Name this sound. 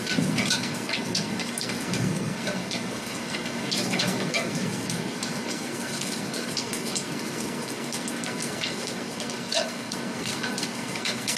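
thunderstorm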